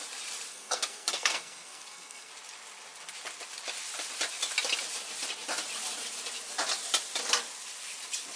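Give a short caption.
Food stir-frying in a wok with a steady sizzle. A metal wok ladle scrapes and clanks against the wok repeatedly as the rice is tossed and stirred.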